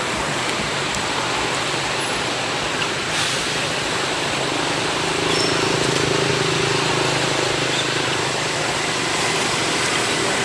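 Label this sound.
traffic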